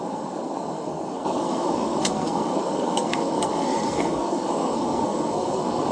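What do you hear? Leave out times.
Steady low rushing background noise with scattered small sharp clicks, like fingers working a small electric fishing reel.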